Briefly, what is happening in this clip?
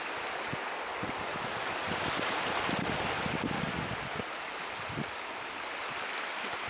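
Steady wash of sea water against a rocky shore, with wind buffeting the microphone now and then.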